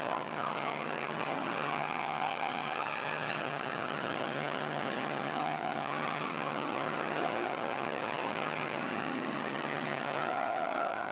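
BriSCA F1 stock cars racing as a pack, their engines revving up and down in a steady roar. Voices can be heard underneath.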